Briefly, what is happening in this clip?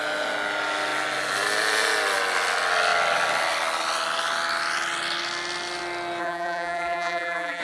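Radio-controlled model warplane's engine running steadily as it flies overhead.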